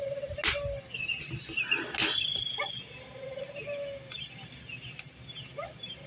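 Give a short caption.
Mourning doves cooing.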